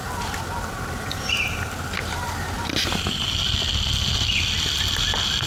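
Outdoor ambience: a steady low rumble with a few small clicks and a brief high chirp. A steady high buzz sets in about three seconds in.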